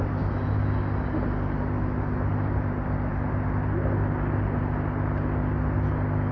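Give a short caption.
Steady low mechanical hum over an even background rush, with no bangs or pops.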